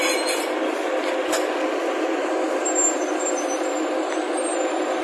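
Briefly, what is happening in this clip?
A JCB tracked excavator's diesel engine running steadily as the machine crawls along a flatbed trailer deck, with a few sharp knocks scattered through.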